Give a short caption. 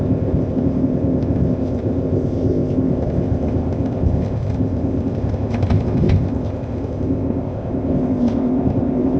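A vehicle running steadily, a low rumble with a faint constant hum, and an occasional light click.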